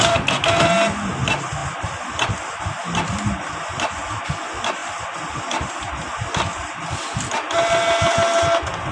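Canon Pixma G2010 inkjet printer feeding paper and printing a nozzle check page. Its motor whines briefly twice near the start and for about a second near the end, with clicking between.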